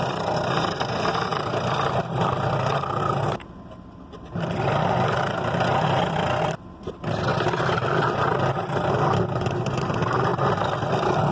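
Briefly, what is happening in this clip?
Scroll saw with a number 7 blade cutting through thick, dense poplar: a continuous rasping buzz of the reciprocating blade chewing wood.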